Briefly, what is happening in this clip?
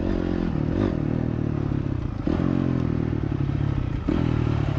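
Dirt bike engine, heard close up from the bike itself, revving up and down as the throttle is opened and closed while riding. Its pitch rises and falls again and again through the stretch.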